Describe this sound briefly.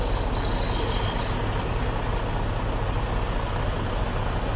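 Freightliner Cascadia semi tractor's diesel engine running at low revs, a steady rumble, as the truck slowly reverses a trailer.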